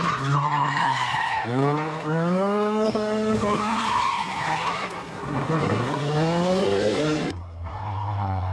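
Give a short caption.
Rally car engine revving hard through a corner, its pitch climbing in three repeated sweeps as the car slides across gravel, with tyre and gravel noise beneath.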